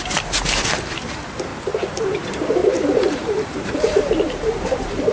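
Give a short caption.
Pigeons cooing in repeated, overlapping bouts.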